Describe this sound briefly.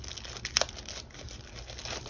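Packaging crinkling and crackling as it is handled and opened, with several sharper crackles.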